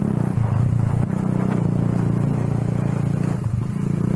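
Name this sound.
motorcycle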